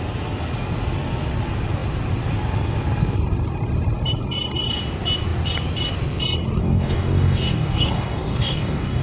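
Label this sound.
jet engine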